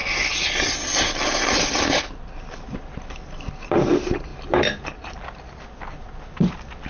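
Wet, close-up chewing of a big mouthful of bibimbap for about two seconds, then a dish and utensils clinking as they are set down: two sharp clinks in the middle and a lighter one near the end.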